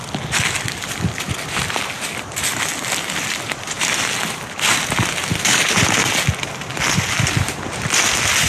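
Footsteps crunching through dry leaf litter and pine needles at a walking pace, a step about every second.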